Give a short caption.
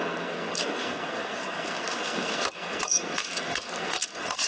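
Kitchen knife chopping on a wooden cutting board.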